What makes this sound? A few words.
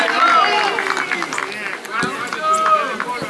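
voices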